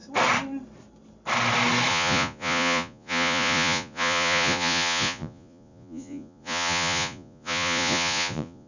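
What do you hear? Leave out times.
Electric immersion hand blender pureeing cooked pinto beans in their cooking liquid inside a plastic container.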